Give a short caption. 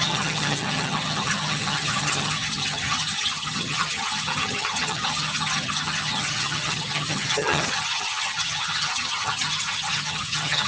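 Water flowing down the grooved face of a stone wall fountain and spilling into its small pool, a steady trickling and splashing.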